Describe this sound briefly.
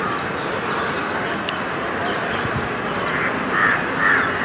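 A flock of crows cawing over and over, many birds at once, agitated at their roost being disturbed.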